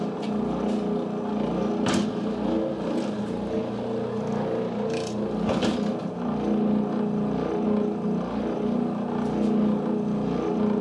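Benchtop oscillating spindle sander switched on and running steadily, its motor humming with a few light clicks, then switched off near the end. This is a test run after the machine was taken apart, regreased and reassembled.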